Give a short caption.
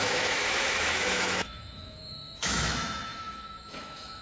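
Machinery running in a metal workshop.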